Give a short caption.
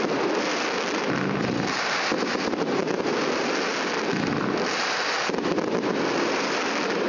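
Fireworks display.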